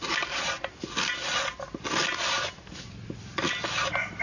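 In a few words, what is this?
rooster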